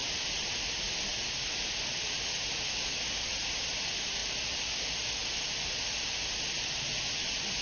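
Steady hiss with nothing else heard: the background noise floor of the recording.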